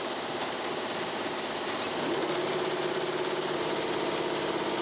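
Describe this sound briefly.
SWF multi-head embroidery machine running, its needles stitching a design into terry towels with a steady mechanical chatter.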